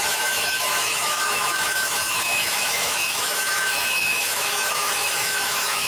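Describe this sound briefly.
Handheld circular saw cutting through plywood: a loud, steady run of the blade in the wood.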